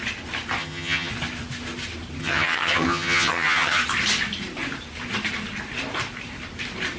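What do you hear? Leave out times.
Water sloshing and splashing in a shallow bathtub as a small dog is washed by hand, in irregular splashes.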